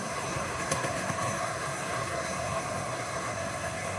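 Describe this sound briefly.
Electric hand mixer running steadily with its beaters in a bowl of cake batter, an even motor whine throughout.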